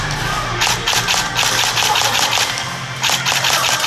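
Airsoft rifle shots: sharp cracks fired in quick strings of single shots, about five a second. One shot comes near the start, a run of about ten around the middle, and a shorter run of about five near the end.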